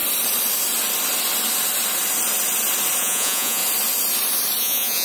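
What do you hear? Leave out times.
HDPE pipe extrusion line running: a steady, even machinery noise with a few faint steady tones.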